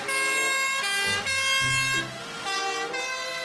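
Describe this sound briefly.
Two-tone sirens of European fire engines on an emergency run, sounding the alternating 'tatü-tata' high and low notes. More than one siren sounds at once, out of step, so the notes overlap.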